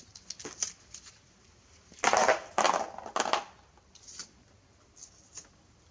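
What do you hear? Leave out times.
Tape being pulled off wires and crumpled by hand: a few light clicks.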